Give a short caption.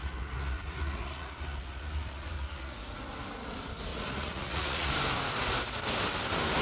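Jet airliners on final approach passing low overhead, one after the other.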